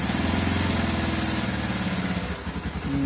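Mustang Region 200 motorcycle's 200 cc engine running just after starting, idling steadily and sagging slightly about two and a half seconds in. The engine is new and freshly assembled, and is held on light throttle so that it does not stall.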